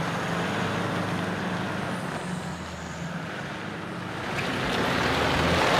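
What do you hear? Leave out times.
A four-wheel-drive ute's engine pulls away and fades as it drives off up a muddy clay track.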